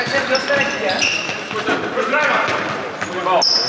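Futsal ball being kicked and dribbled on a wooden sports-hall floor, a string of short knocks, mixed with short high squeals of players' shoes.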